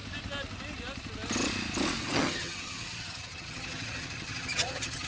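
Dirt bike engines running, with one bike revving up and passing close about one and a half seconds in, its pitch sweeping up then down as it goes by.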